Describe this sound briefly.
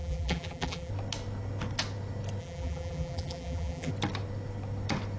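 Computer keyboard keys pressed one at a time.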